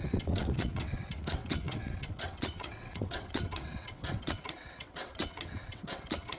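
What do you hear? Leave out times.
10 hp Canadian Fairbanks Morse stationary engine running, with a rapid, even clicking and knocking.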